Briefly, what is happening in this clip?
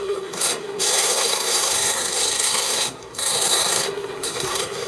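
Hand-held turning chisel cutting the face of a wooden disc spinning on a wood lathe: a rasping, hissing scrape over the lathe's steady hum. The scrape breaks off briefly several times as the tool comes off the wood.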